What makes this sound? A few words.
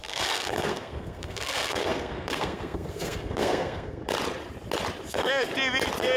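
fireworks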